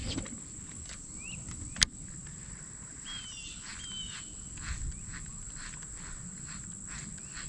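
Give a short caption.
Insects droning in a steady high-pitched tone.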